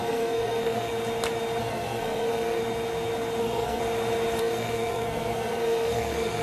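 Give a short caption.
Steady mechanical hum with a strong even tone from workbench equipment running, with a few faint clicks of small tools.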